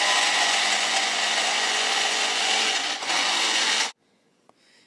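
Magic Bullet personal blender running at full speed with a loud, steady whir, briefly faltering near the end before cutting off suddenly about four seconds in.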